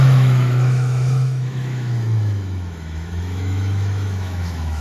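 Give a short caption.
Mahindra Thar's mHawk diesel engine idling steadily.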